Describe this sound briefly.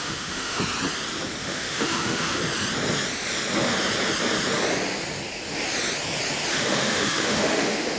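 Pressure washer jet spraying water against a dump truck's aluminum body and wheels.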